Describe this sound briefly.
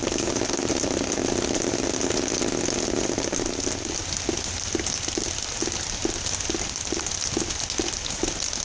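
Rain pattering and crackling on a green plastic tray, a dense spray of small drop clicks.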